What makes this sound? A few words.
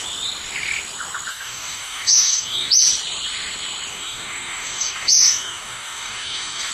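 bird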